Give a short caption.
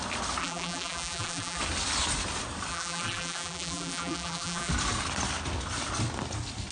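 Ferret and kitten scrambling over plastic sheeting and artificial turf: irregular bursts of rustling, crinkling and scratching.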